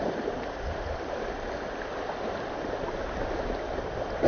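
Swollen, muddy river water rushing and washing around a paddled raft, a steady wash of noise. A short, louder sound comes near the end.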